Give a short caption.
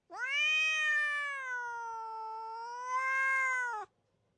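Domestic cat meowing angrily: about nine separate drawn-out meows with pauses between them, each rising and falling in pitch.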